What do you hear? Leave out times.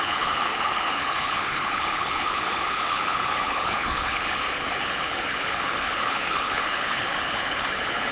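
Handheld electric heat gun running steadily, its fan blowing hot air to push wet epoxy resin across a poured painting. A constant, even rush of air.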